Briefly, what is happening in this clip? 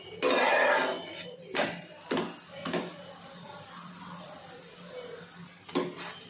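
Metal spatula clinking and scraping against a nonstick tawa as a methi paratha is lifted and flipped.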